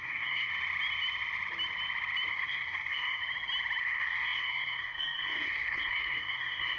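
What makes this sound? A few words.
tree frog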